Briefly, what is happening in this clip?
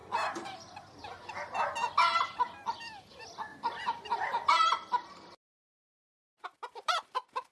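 Chickens clucking in quick runs of calls.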